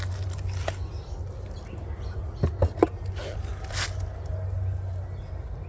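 Wooden observation-window cover on a Flow Hive being handled and taken off: a soft scrape, then three sharp wooden knocks in quick succession and one more click a second later, over a steady low rumble.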